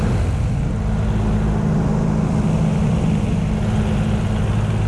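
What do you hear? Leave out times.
P-40 Warhawk's V12 engine and propeller droning steadily in flight, heard from inside the cockpit with the rush of air over the canopy. Its pitch shifts a few times. The engine runs on through an oil leak that the pilot puts down to probably just a loose oil cap.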